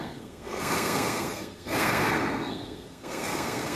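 A woman's faint, slow breathing, in and out, while she holds a side plank pose. The loudest breath is a short one about two seconds in.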